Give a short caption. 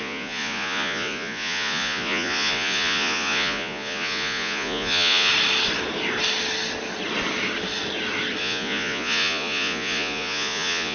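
Vacuum cleaner running with a steady motor hum and rushing suction as its hose nozzle is drawn through a Leonberger's thick coat. The airflow noise swells and dips again and again as the tool presses into the fur and lifts off.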